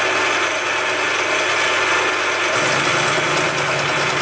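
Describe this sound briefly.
Milling machine running with an end mill angle-milling a steel jig part held in a vise: a steady, loud machining noise.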